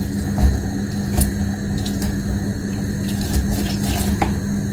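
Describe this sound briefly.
Orange half being pressed and twisted on a plastic hand citrus juicer: a few faint, short, wet squishes as the juice is squeezed out.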